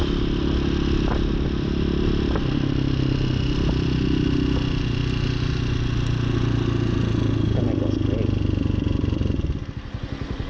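Hawk 250 dual-sport motorcycle engine running at steady part-throttle while riding, heard from the rider's seat. About ten seconds in the throttle closes and the engine drops to a lower, uneven putter as the bike slows.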